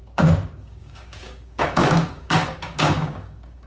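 Sizzix Big Shot die-cutting machine being hand-cranked, its platform carrying a 3D embossing folder through the rollers: four noisy, grinding strokes of the crank, each under half a second.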